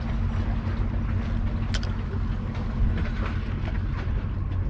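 Wind rumbling on the microphone with sea water washing against the concrete tetrapods of a breakwater. A faint low hum stops about two seconds in, just as a single sharp click sounds.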